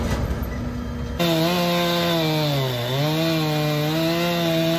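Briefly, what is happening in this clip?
Diesel truck engine running steady while working a hydraulic knuckle-boom grapple loader, with heavy hickory logs knocking and thudding as they are grabbed and dropped into a steel dump body.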